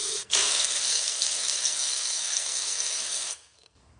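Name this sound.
cordless ratchet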